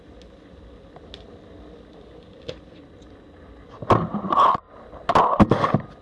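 Scraping and rubbing handling noise, in two short loud bursts with sharp clicks among them, about four and five seconds in, after a few faint ticks.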